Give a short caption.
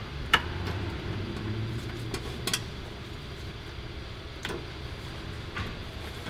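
A small band-style filter wrench and gloved hands working a spin-on oil filter loose: scattered sharp clicks and knocks over a steady low hum.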